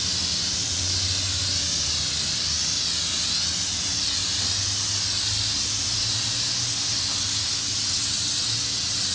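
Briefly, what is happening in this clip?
Self-serve car wash spray wand hissing steadily as it sprays pre-soak onto a car's glass and paintwork.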